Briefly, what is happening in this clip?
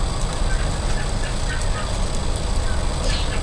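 Wood fire crackling in an open wood stove.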